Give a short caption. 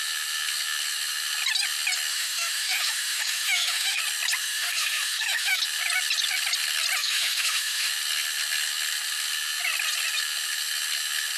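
Simplicity 12-needle felting machine running: a steady whir from its motor and needle bar punching wool felt.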